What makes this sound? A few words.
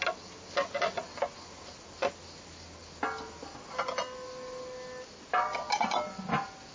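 insects, dishes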